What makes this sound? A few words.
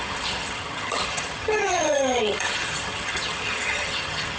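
cutlery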